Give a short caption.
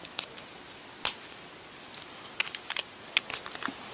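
Beyblade top being assembled by hand: irregular small clicks of metal and plastic parts being fitted together, with handling rustle and some crinkling.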